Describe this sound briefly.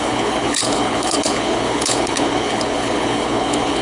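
Lock pick and tension wrench working the pin stacks of a Kwikset six-pin pin-tumbler cylinder during single-pin picking: small, irregular metallic clicks and ticks, a few sharper than the rest.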